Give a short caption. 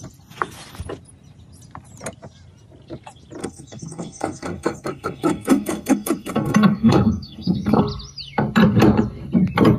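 Ratchet wrench clicking in quick runs as it tightens a nut and washer onto an eye bolt through a wooden dock frame.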